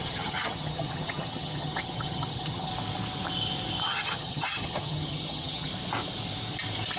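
Kachoris sizzling steadily in hot oil in a steel kadhai, with a slotted metal spatula clicking and scraping against the wok several times. The kachoris are being lifted out after a first, partial fry.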